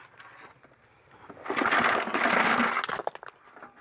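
Broken stones tipped from a plastic tub clattering down into a dug earth pit, filling a soak pit with its stone layer. A dense rush of rattling impacts starts nearly two seconds in and lasts about a second, followed by a few single knocks of stones settling.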